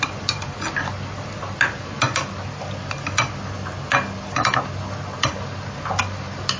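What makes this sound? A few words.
spoon stirring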